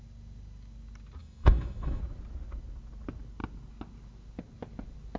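A 10-inch (shakudama) firework shell fired from its mortar: one loud deep bang with a rumble, then a string of small sharp pops as the rising shell's attached effects go off on its way up.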